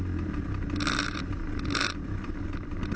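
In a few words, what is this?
kart engine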